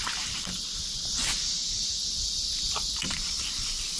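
Steady high-pitched buzz of insects in the marsh, with two sharp clicks, one under a second in and another about three seconds in.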